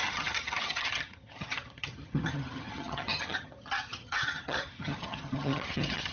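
Irregular clicks, taps and light clatter of measuring cups and utensils being handled on a kitchen counter.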